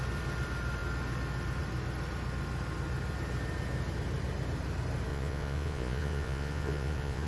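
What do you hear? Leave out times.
The 1993 Chevrolet 454 SS pickup's 7.4-litre big-block V8 idling with a steady low rumble.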